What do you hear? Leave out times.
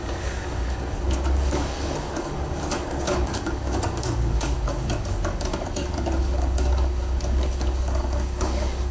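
Screwdriver undoing screws in a metal equipment case, with many scattered small clicks and metal scrapes over a steady low hum.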